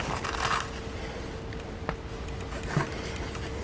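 Hand handling a fabric tool roll of small repair tools: a soft rustle of the cloth near the start, then two light ticks of tools being touched, over a faint steady hum.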